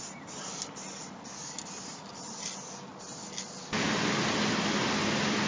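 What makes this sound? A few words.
spray can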